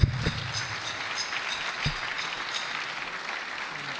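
Audience applause, an even wash of many hands clapping. A few low thumps come near the start and one about two seconds in.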